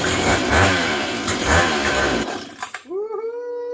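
Stihl 031AV two-stroke chainsaw engine firing on a squirt of primer and running roughly for about two and a half seconds before dying out. About three seconds in, a drawn-out pitched whine rises, holds and falls.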